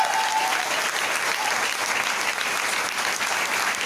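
A small audience clapping, dense and steady, with a voice trailing off in the first second.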